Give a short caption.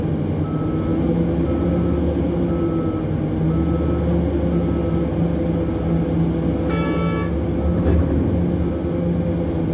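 Big diesel engines of a Hitachi 3600 mining excavator and a haul truck running steadily.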